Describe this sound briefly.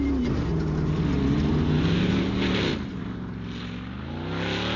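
Engine of a caged off-road prerunner truck revving up and easing off again and again as it is driven hard over a dirt track, its pitch rising and falling several times.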